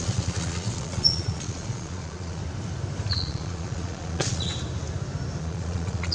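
Outdoor ambience: a steady low rumble, with a few short, high bird chirps about a second and a half, three, and four and a half seconds in.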